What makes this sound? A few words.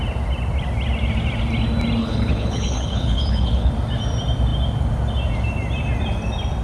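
bird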